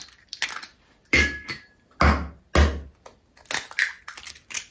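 Eggs being cracked on the rim of a mixing bowl: three sharp knocks within about a second and a half, then lighter clicks and taps of shell.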